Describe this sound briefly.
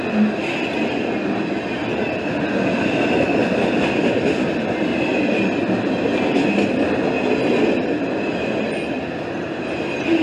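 CSX freight train's gondola cars rolling past close by: a steady, loud rumble of steel wheels on rail with a continuous high wheel squeal over it.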